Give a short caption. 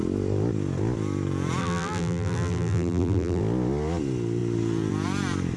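Several small peewee racing quad (youth ATV) engines revving up and down, overlapping one another.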